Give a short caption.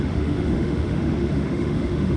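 Steady engine and airflow noise heard inside the cabin of a Boeing 737-800, whose CFM56-7B jet engines run at a constant setting. A few faint steady tones sit over the hum, and nothing in it rises, falls or changes.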